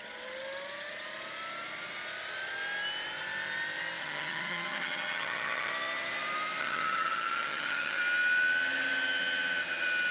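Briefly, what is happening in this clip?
Electric motor and rotor of a large-scale Vario BO 105 model helicopter spooling up.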